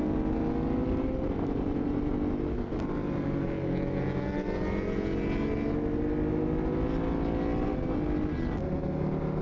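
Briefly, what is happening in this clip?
Motorcycle engine heard from the rider's position, its pitch climbing and dropping back again and again as through gear changes and corners, over a steady low rush.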